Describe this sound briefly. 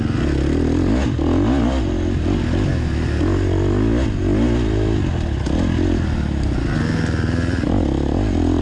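Off-road dirt bike engine heard on board, revving up and down continuously as the bike is ridden hard along a trail.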